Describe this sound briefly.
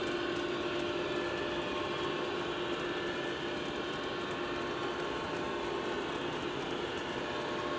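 O-scale model freight train of auto-rack cars rolling steadily along three-rail track: a continuous rattle and rumble of metal wheels on the rails, with a steady hum and faint scattered clicks.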